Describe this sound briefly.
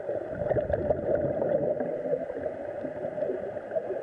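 Scuba regulator breathing heard underwater.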